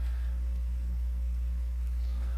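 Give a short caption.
Steady low electrical hum on the recording, with a few faint mouse clicks.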